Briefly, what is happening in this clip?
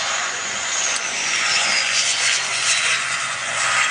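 Twin-engine CF-18 Hornet fighter jets on the landing rollout: a steady jet roar with long whines falling slowly in pitch.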